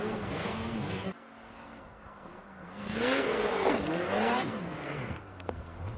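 Snowmobile engines revving hard at speed, their pitch sliding up and down. The sound drops off abruptly about a second in, then another sled comes close and passes with its engine loud, the pitch rising and then falling away.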